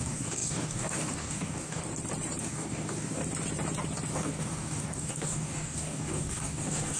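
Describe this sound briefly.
Small wood fire crackling under fish grilling on a pot.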